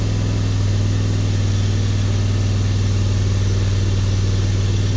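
Test-stand engine running steadily near full throttle, driving an aluminum-body, Saginaw-based high-flow power steering pump with no flow control valve; the pitch holds steady while a load valve raises the pump pressure.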